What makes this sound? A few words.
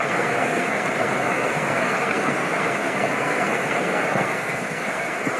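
stream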